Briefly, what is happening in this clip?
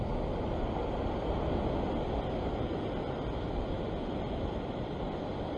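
Ocean swell breaking and washing over a rock platform, a steady rushing that swells and eases, with wind rumbling on the microphone.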